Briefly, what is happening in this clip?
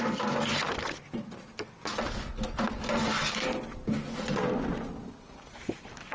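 A curbside mailbox being opened and paper mail pulled out, heard as several separate bursts of clatter and paper rustling with short clicks between them.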